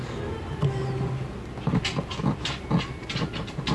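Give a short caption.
Hand work on a linoleum carving block.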